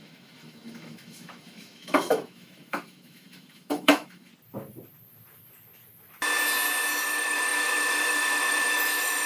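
A few sharp knocks of wood being handled, then, about six seconds in, a Powermatic table saw comes in suddenly and runs steadily with a high whine and hiss while cutting a notch in a wooden rail.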